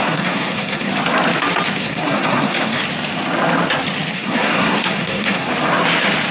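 Soap flow-wrapping machine running as it wraps soap bars in clear plastic film: a steady motor hum under a rustling, clattering swell that repeats about once a second. Sharp clicks come about one and a half seconds in and near the end.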